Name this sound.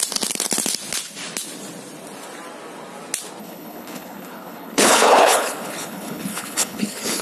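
firecracker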